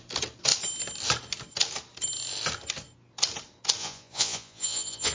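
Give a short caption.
A manual typewriter typing.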